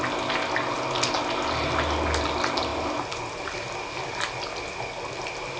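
Chicken soup with moringa leaves and bottle gourd being stirred in a pot: broth sloshing and dripping, with scattered light clicks and taps of the utensil.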